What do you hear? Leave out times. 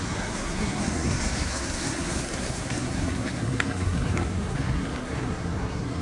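City street traffic: cars passing close by on a multi-lane road, a steady rush of tyre and engine noise.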